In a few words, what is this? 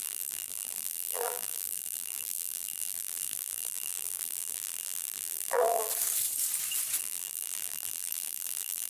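hound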